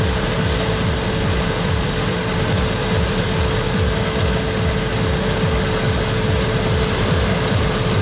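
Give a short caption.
Claas Lexion combine harvester running under load while cutting rapeseed.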